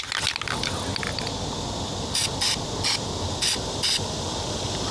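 Aerosol spray-paint can sprayed in five short hissing bursts, each about a quarter second, after a quick clatter of clicks at the start.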